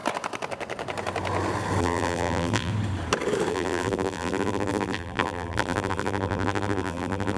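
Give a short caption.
Skateboard wheels rolling over stone paving, with sharp clacks now and then as the board is popped and lands.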